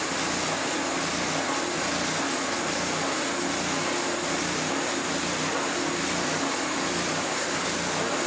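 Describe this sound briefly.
Homemade band sawmill running steadily, its gasoline engine driving the band blade as the head travels through a timber in a cut.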